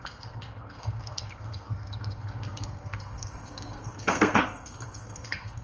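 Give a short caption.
Light drizzle falling on a pond and wet grass: a steady hiss with many small drop patters.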